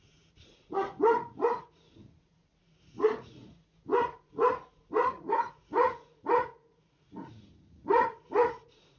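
A dog barking repeatedly: about a dozen short, sharp barks in quick runs of two to six, with brief pauses between the runs.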